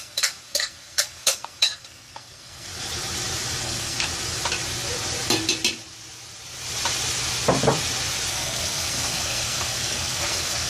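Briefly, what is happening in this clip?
Ground beef frying in butter in a large aluminium pot: a steady sizzling hiss.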